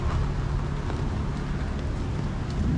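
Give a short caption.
Rain falling steadily.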